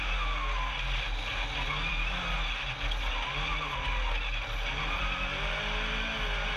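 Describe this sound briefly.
Engine of a single-seat Class 10 off-road race buggy heard from on board at race pace. It revs up and down again and again as the throttle opens and closes, over a constant rushing noise.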